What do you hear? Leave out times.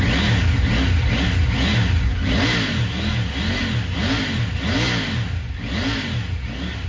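2023 Triumph Tiger 900's 888 cc inline-triple engine breathing through an Endy Volcano aftermarket silencer. It idles.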